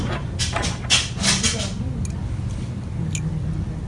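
Metal house keys being handled: a brief rustling scrape as they are picked up, then two light clicks of metal on metal, over a faint steady hum.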